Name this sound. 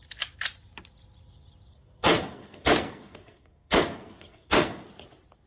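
rifle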